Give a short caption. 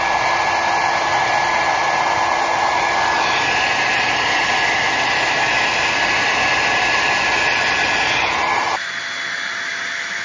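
HuanKwun handheld hair dryer running steadily, blowing hot air onto a vinyl decal to soften its adhesive for peeling, with a steady whine over the rush of air. The sound shifts briefly a few times as the dryer is moved.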